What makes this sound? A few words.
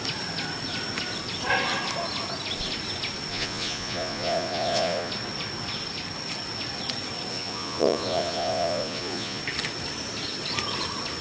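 bird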